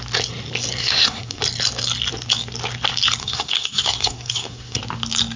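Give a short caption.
Close-up eating sounds of a sauced fried chicken drumstick: crisp, irregular crunching and wet chewing as the coating and meat are bitten and chewed, continuing throughout.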